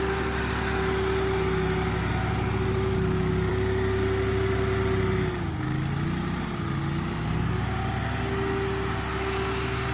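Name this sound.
lawn mower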